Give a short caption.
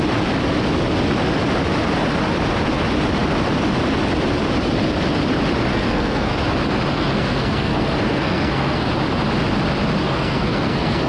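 Kawasaki Z750 motorcycle engine running at a steady cruise under loud, even wind rush on the microphone.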